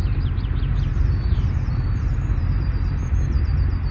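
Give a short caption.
Distant IHC 844 AS tractor's diesel engine running steadily under load as it pulls a meadow roller, a low even drone. A bird sings short chirping phrases over it again and again.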